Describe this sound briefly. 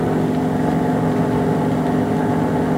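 Piston engine of a single-engine aerobatic propeller plane running steadily, heard from on board the aircraft, holding one even pitch throughout.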